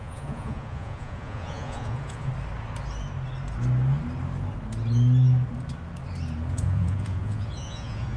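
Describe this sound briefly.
An electric screwdriver runs in short bursts, backing screws out of a laptop's base and hinge area, with clicks of small parts and tools being handled.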